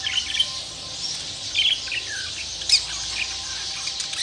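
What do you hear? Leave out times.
A flock of caged budgerigars chattering without a break: a dense warbling mixed with many short, sharp chirps.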